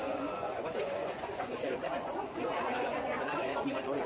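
Indistinct background chatter of several voices.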